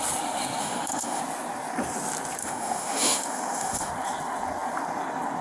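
A few light metallic clicks of a pair of steel handcuffs being handled, the loudest about three seconds in, over a steady background hiss.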